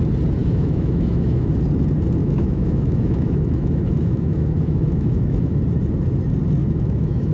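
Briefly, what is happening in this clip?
Boeing 737-800's CFM56-7B jet engines at takeoff thrust, heard from inside the passenger cabin as a loud, steady rumble through the takeoff roll, liftoff and initial climb.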